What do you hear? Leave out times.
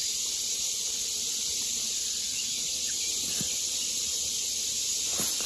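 Steady, high-pitched chorus of insects.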